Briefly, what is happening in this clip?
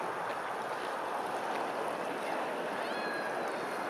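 Steady wash and lapping of open water.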